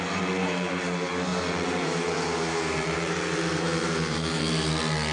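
Pack of speedway motorcycles, 500 cc single-cylinder racing engines, running at full throttle around the dirt track, loudest as the bikes pass close about three and a half seconds in.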